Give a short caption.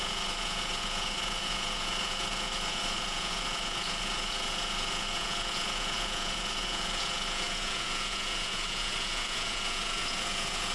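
UF600 vibrating sieve running, its vibration motor giving a steady hum with a steady high tone. It is shaking on vibration alone, the ultrasonic not yet switched on.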